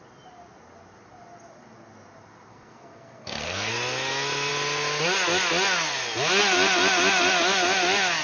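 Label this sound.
chainsaw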